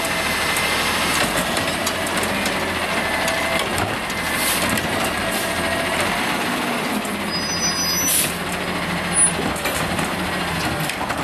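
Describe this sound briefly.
Heil Curotto-Can garbage truck's diesel engine running with its hydraulics working, a whine that rises and falls over the steady engine note. Several brief sharp sounds break in, among them air-brake hisses.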